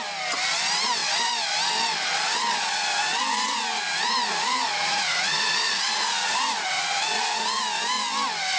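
The brushless motors and propellers of a DJI Snail racing quadcopter whine up close from on board. The pitch keeps rising and falling as the throttle is worked in flight.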